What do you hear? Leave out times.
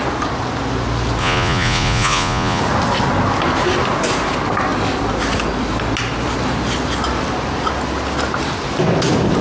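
Sharp metallic clicks and small knocks of pliers working a spring hose clamp onto a rubber hose at a CVT filter housing.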